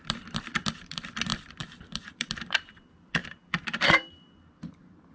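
Centrepin reel being handled: a run of small, irregular clicks from the metal spool and frame, then a louder clatter with a brief metallic ring about four seconds in as the spool is lifted off its spindle.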